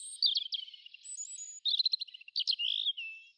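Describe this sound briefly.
European robin singing.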